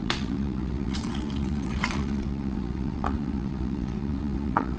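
Steady low room hum with a handful of faint, short clicks, about one a second, from a plastic water bottle being handled and drunk from.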